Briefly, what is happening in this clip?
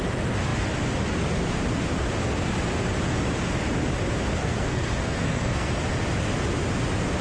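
Cirrus SR22 in cruise flight: a steady rush of wind on the microphone over the drone of its six-cylinder engine and propeller.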